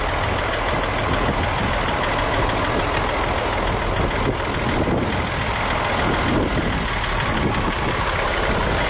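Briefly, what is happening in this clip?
1964 Massey Ferguson 35X's 2.5-litre three-cylinder diesel engine running steadily under load as the tractor pulls a two-furrow mounted plough through the soil.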